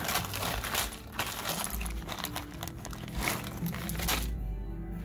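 Clear plastic ESD bag of removed electrolytic capacitors being handled and crinkled, with a few sharp clicks as the capacitors inside shift against each other. The crinkling stops near the end.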